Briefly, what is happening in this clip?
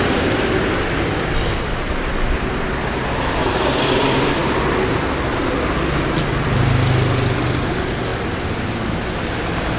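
City road traffic heard from the roadside: a steady wash of engine and tyre noise.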